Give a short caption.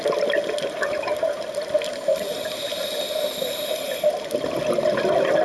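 Scuba breathing through a regulator underwater.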